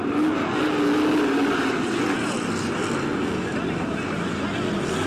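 Several BriSCA F1 stock cars' V8 engines racing. The engine notes rise and fall as the cars ease off and accelerate through a bend.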